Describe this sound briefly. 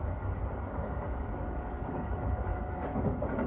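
Keio 5000 series electric commuter train running at speed, heard from inside a passenger car through the window glass: a steady low rumble of wheels on rail with a faint steady whine.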